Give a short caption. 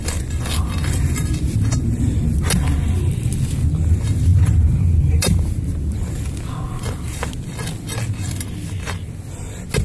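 Steel bar being jabbed into hard, dry ground to open a fence-post hole: scuffing and scattered sharp knocks.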